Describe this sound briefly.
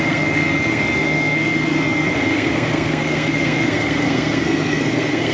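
Borewell drilling rig running steadily.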